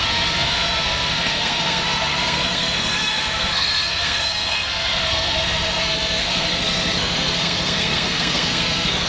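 Large vertical band sawmill running steadily: its drive hums and the spinning band blade gives a constant hiss, mostly running free between cuts. The low drone shifts about five and a half seconds in.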